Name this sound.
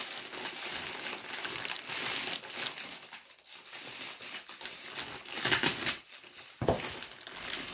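plastic bag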